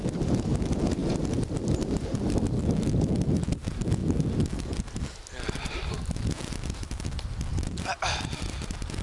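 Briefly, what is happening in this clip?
Longboard wheels rolling over an asphalt path.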